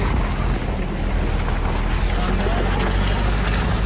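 A vehicle driving: a steady low rumble of engine and road noise, with wind blowing on the microphone.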